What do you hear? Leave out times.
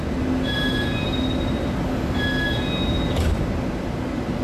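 Chu-Kuang express train standing at an underground platform with a steady rumble and hum.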